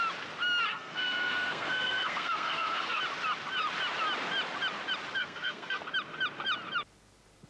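Geese honking: a few longer held calls, then a quick run of short honks about four a second, over a steady rushing noise. Everything cuts off suddenly about seven seconds in.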